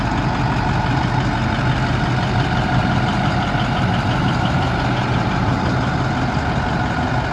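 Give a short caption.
International TerraStar box truck's MaxxForce 7 V8 diesel idling steadily.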